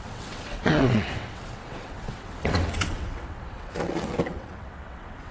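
Steel grill creaking and scraping metal-on-metal three times, about a second and a half apart, with a few sharp clicks in between.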